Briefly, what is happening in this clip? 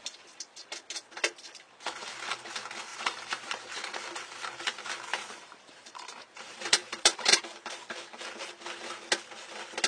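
A cat pawing at a wall-mounted toilet roll and pulling the paper off it.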